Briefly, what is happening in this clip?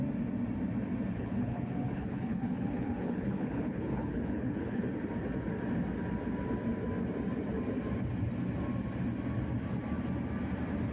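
Tatra T3R.PLF tram running on its rails.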